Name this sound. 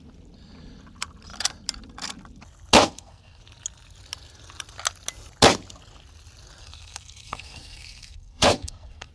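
air pistol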